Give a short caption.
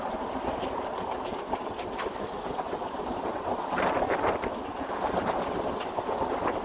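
Freight train wagons rolling past on the track, their wheels clattering over the rail joints with a steady run of clicks.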